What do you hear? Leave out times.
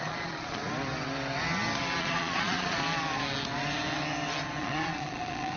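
Several 50cc two-stroke motocross bikes racing, their engines revving high and dropping again as riders accelerate and shift.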